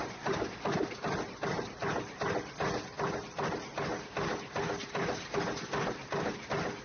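Mechanical punch press stamping metal parts, clattering in a steady rhythm of about two and a half strokes a second with a faint metallic ring under the strokes.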